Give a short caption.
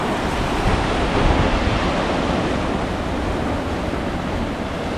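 Ocean surf breaking and washing on the shore in a steady rush.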